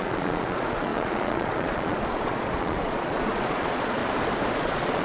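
Small, shallow mountain stream rushing and burbling steadily over rocks close by, a continuous even sound of running water.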